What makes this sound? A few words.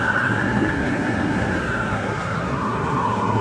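ambulance siren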